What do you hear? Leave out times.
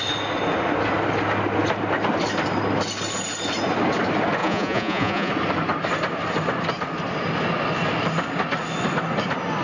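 A BR Sulzer Type 2 diesel locomotive passes close with its engine running. Its coaches follow, their wheels clattering over the rail joints.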